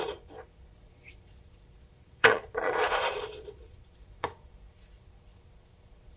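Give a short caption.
Sharp knocks and clinks of a hand tool working at a cast-iron jointer fence, over a steady shop hum.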